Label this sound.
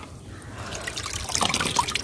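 water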